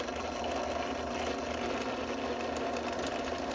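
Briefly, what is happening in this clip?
Benchtop drill press running steadily, its 5/16-inch twist bit drilling into a wooden block.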